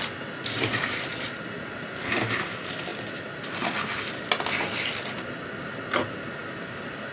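Kitchenware being handled: a few short clinks and scrapes, the sharpest about four seconds in, over a steady hiss.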